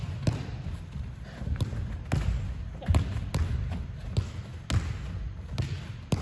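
Soccer ball being passed on artificial turf: repeated sharp knocks of the foot striking the ball and quick footsteps between passes, over a steady low rumble.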